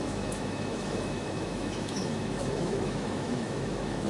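Steady room noise in a lecture hall: a continuous low electrical hum under an even hiss, with faint indistinct background murmur.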